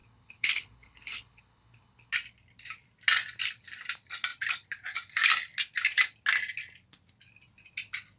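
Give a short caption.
Small toy cars clicking, clattering and scraping against a hard floor and each other as they are picked up, pushed and set down, in quick irregular bursts with a few sharper clacks.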